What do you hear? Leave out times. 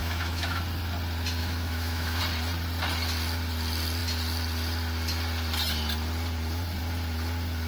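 Diesel engine of a Tata Hitachi EX110 crawler excavator running steadily under working load, with repeated crunching and scraping as the bucket digs into and drags through dry soil.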